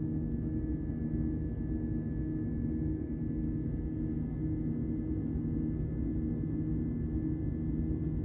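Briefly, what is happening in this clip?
Steady drone of a jet airliner's engines heard inside the cabin from a seat beside the engine: a low rumble with several steady hum tones that hold unchanged throughout.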